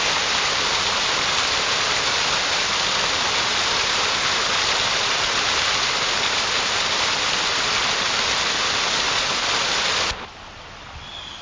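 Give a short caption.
A softer steady hiss.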